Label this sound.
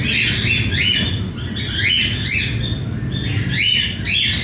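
cockatiel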